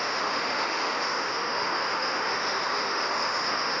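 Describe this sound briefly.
Crickets trilling continuously in a high, finely pulsing chorus over a steady background hiss, with a few faint, short high chirps.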